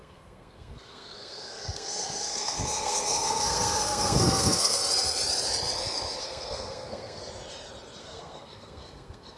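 Schubeler 120 mm electric ducted fan of a Sebart Avanti XS RC jet on a 14S pack making a fast fly-by: a high whine swells over about three seconds to a loud peak near the middle, drops in pitch as the jet goes past, then fades away.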